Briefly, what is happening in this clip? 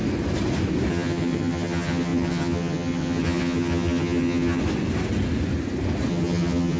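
Freight train of tank wagons passing.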